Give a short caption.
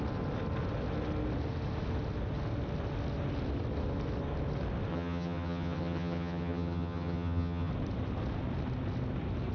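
A vehicle engine running at road speed, its note drifting slowly up and down, under heavy wind noise on the microphone.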